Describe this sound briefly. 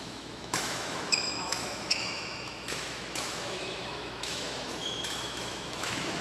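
Badminton rally.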